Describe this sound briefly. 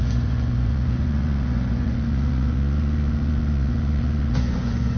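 Bobcat CT2025 compact tractor's diesel engine running steadily as the tractor drives off.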